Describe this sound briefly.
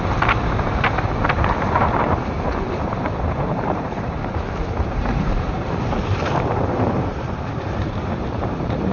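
Wind buffeting a phone's microphone while walking outdoors, a steady rumbling rush over street noise, with scattered short taps and clicks.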